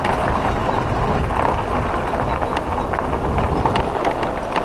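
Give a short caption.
Mountain bike rolling over a loose, stony dirt trail.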